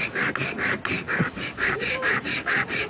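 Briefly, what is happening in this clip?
Steel plane iron being rubbed back and forth on a wet carborundum oil stone to sharpen its dulled edge.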